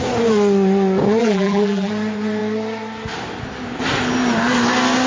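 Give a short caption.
Renault Clio R3 rally cars driven hard, one after another.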